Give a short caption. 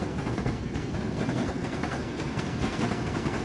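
New York City subway train of R62A cars running along a steel elevated viaduct: a loud, steady rumble with wheels clicking over the rail joints.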